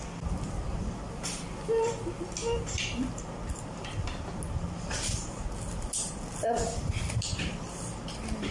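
Children eating at a table: scattered soft chewing and mouth sounds with small clicks of forks on plates, and a short hum from a voice about six seconds in.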